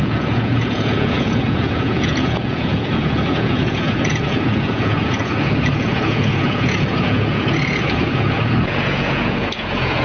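Goods truck's diesel engine running steadily as the truck drives, heard loud from inside the cab along with road noise, with a brief dip near the end.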